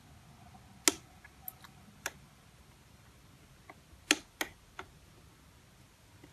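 Metal spoon clinking against a tall drinking glass while stirring whipped coffee into milk: about six sharp ticks spread out over a near-silent background, two of them louder.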